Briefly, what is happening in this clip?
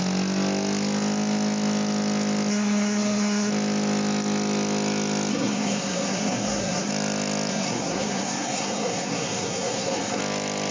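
Kolm EZ 65 four-stroke petrol engine in a large RC model warbird, running steadily on the ground at a fast idle with its propeller turning.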